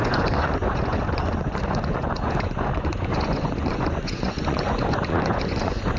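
Wind buffeting the microphone of a moving motorcycle ridden in the rain: a loud, steady rush with scattered sharp ticks.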